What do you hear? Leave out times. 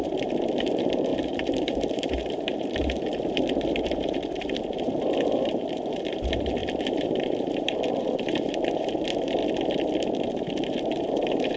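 Underwater ambient noise picked up by a hydrophone: a steady dense hiss and fine crackle of rapid clicks, with a few soft low thumps scattered through.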